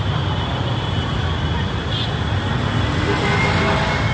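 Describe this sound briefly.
Dense, slow-moving traffic of motorcycles and auto-rickshaws packed in a crowd: engines running steadily, horns tooting now and then, and many voices throughout.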